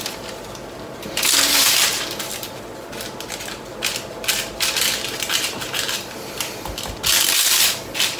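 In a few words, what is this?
parchment paper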